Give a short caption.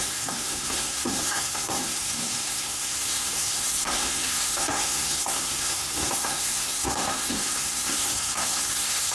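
Chopped okra and green chilies sizzling as they sauté in a pan, with a spatula scraping and knocking against the pan at irregular moments as it stirs them.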